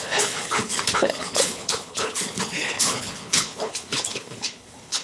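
A chocolate Labrador panting and huffing close by in short, uneven breaths, about two or three a second, dying away near the end.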